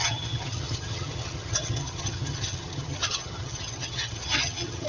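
Aloo paratha cooking on a ghee-greased iron tawa: a faint sizzle with a few scattered crackles over a low steady hum.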